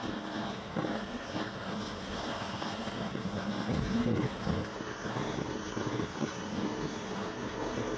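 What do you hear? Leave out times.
Sheet ice crunching and crackling as a tugboat's hull breaks through it: a dense crackle that swells now and then and grows louder as the boat draws near.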